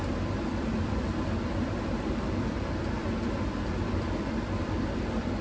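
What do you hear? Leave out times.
Steady rushing air noise of a powder coating booth: the exhaust fan and the powder gun's air flow running without change.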